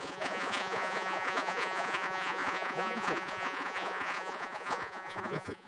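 A sharp click of snooker balls meeting, then an arena audience applauding a potted red, with one voice calling out in the middle. The clapping fades near the end.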